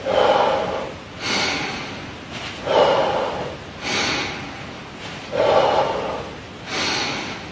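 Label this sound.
breathing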